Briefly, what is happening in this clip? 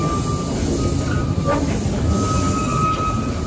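Narrow-gauge passenger coaches rolling past on the rails with a steady low rumble. A thin wheel squeal comes and goes at about the same pitch, and a few sharp clicks sound from the wheels on the track.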